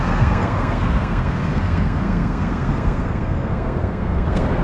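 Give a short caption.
Steady city street traffic noise, cars running along a busy avenue, heard from a moving camera in a bike lane.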